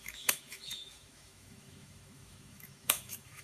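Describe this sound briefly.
Scissors snipping the binding strings off a tied, indigo-dyed silk scarf bundle: a few sharp snips.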